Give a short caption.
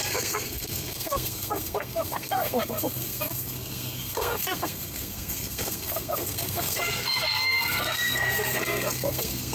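Backyard chickens clucking.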